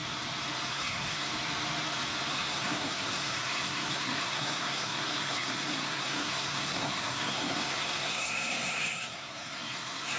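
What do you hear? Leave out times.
Steady, loud machine noise, a hiss over a low hum, that changes abruptly a few times.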